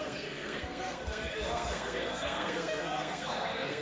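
Indistinct chatter of many voices in a large indoor hall, with two short taps about a second and about three seconds in.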